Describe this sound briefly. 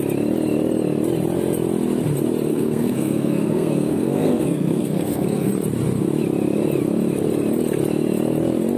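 Honda Win 100 motorcycle engine running as the bike rides a rough dirt track, its revs rising and falling.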